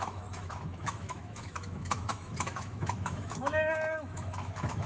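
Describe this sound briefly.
Horse's hooves clip-clopping steadily on stone paving, pulling a carriage whose wheels roll along beneath.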